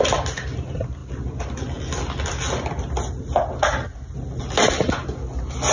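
Plastic toy packaging crinkling and rustling as hands work a blister pack open, with a few sharper crackles scattered through.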